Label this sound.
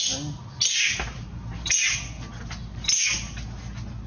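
macaque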